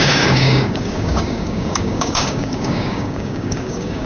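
A short breath into a headset microphone, then three sharp laptop key clicks about two seconds in, the last one the loudest.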